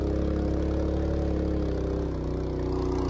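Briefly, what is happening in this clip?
Honda GX200 single-cylinder four-stroke engine driving a ketinting long-tail propeller, running steadily under way with the boat at speed.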